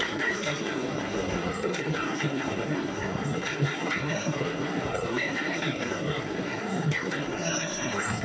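New York City subway train moving past along the platform: a steady loud rumble of steel wheels on the rails, with clattering over the rail joints and a thin, high wheel squeal over it.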